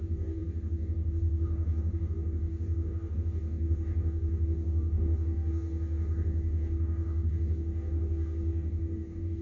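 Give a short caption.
Diesel engines of asphalt paving machines, tandem drum rollers and a paver, running steadily as a low rumble with a steady hum, rising and falling in loudness.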